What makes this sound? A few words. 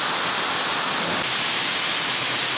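angle grinder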